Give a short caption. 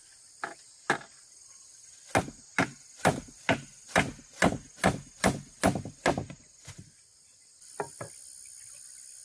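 Chopping at wood.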